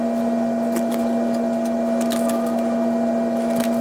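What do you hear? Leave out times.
Steady hum made of two held tones, one low and one higher, with faint scattered clicks from trading cards being handled and flipped.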